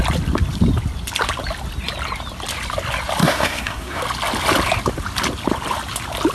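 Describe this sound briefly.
Hands sloshing and groping through shallow muddy water, with irregular small splashes and trickles.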